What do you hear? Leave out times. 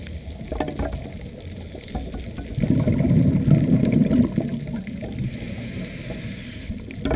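Scuba diver breathing underwater through a regulator.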